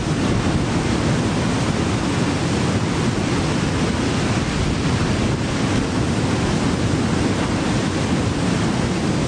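Fast-flowing mountain river rushing over stones: a steady, loud, unbroken rush of water.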